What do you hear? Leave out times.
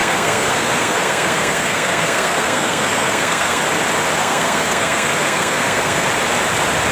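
Heavy rain falling steadily, a constant hiss, with water streaming off the edge of a roof.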